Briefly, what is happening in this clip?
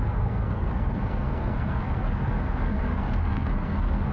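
Car driving: a steady low rumble of engine and road noise with an even hiss above it.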